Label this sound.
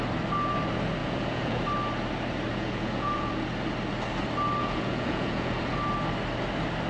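reversing alarm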